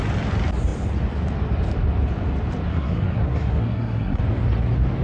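Steady low rumble of outdoor ambience, with a low hum that comes up for a couple of seconds past the middle.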